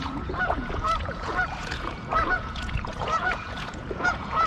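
A flock of Canada geese honking, many short calls overlapping several times a second.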